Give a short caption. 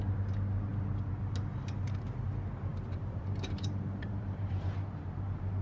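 Light clicks and knocks of rubber vacuum hoses and fittings being handled in a car's engine bay, over a steady low hum.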